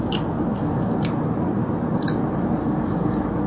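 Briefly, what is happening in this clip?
A person eating up close: chewing and crunchy bites, with scattered sharp clicks over a steady low hiss.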